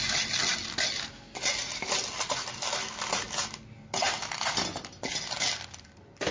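Dry cat kibble rattling and clinking in stainless steel bowls as they are handled, in a run of short, irregular clatters.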